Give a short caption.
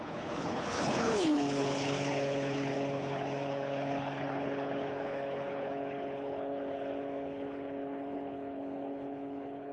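Porsche 930 Turbo's turbocharged air-cooled flat-six coming up fast and passing by at speed.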